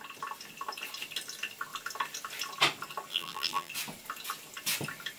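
Water dripping in a bathroom sink just after a pan has been rinsed, irregular small drips with a few sharper knocks.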